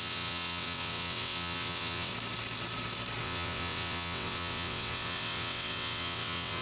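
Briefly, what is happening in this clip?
Steady hum with two short clicks early on.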